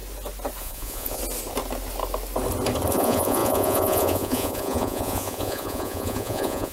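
Janome C30 sewing machine running, stitching through fabric and elastic; it grows louder about two and a half seconds in, then eases off again.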